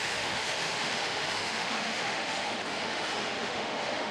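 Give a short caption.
LNER A4 Pacific steam locomotive 60009 working a passenger train, its exhaust beating rapidly and blending into a continuous sound.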